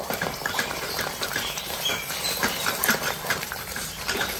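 Thick tender-coconut halwa bubbling and popping in a pan while a wooden spatula stirs and scrapes through it: an irregular patter of soft clicks and pops.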